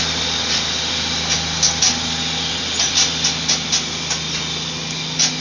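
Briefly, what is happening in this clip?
Big rig recovery truck's diesel engine pulling steadily under heavy load while towing a large truck slowly up a steep hill, a deep even drone.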